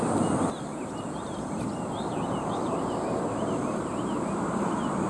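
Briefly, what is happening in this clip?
Open-air trackside ambience.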